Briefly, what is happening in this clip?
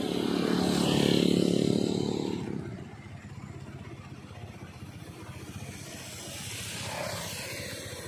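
A motor vehicle drives past.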